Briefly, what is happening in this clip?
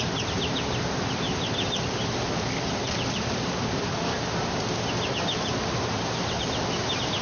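Small pet finches chirping: short high chirps scattered throughout, some coming in quick runs.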